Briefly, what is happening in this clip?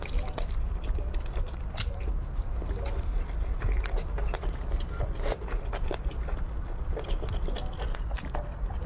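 Close-miked chewing of a fish-roe pouch, with many short wet mouth clicks and smacks over a steady low hum.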